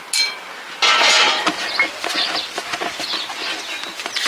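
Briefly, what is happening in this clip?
Hands patting and pressing bread dough flat on a floured wooden board.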